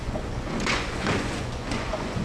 niederheimbach: burg sooneck - sooneck castle tour 4
guided tour through sooneck castle (4), visitors gliding on overshoes to the next room, guide continues the tour
the city, the country & me: october 17, 2010